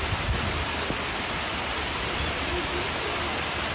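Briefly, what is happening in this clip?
Water of a mountain stream running steadily as an even rushing sound, with a few brief low thuds.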